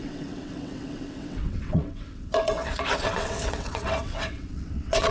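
Kitchen utensil knocking, clinking and scraping against a dish. After a faint steady hum there is a sharp knock about one and a half seconds in, then a run of light taps with short ringing notes and a louder cluster of clinks near the end.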